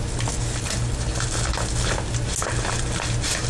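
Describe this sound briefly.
A paper postal packet being handled and opened by hand.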